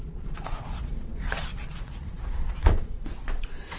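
A plastic laptop being handled and turned over, with a light click about one and a half seconds in and a louder knock near three seconds as the case is set down on the mat.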